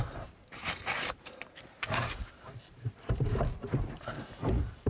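A heavy wet-cell lead-acid battery being slid and lifted through a metal battery-compartment opening: its plastic case scrapes and knocks against the compartment in a string of irregular scrapes and low thumps.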